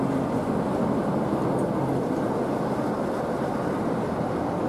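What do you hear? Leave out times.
Class 47 diesel locomotive's Sulzer twin-bank engine running with a steady low drone as it hauls a train into the platform.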